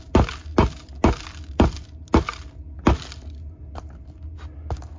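A metal spoon striking the baked pastry lid of a takeaway pie again and again, sharp knocks about two a second that crack the crust, slowing and stopping about three seconds in.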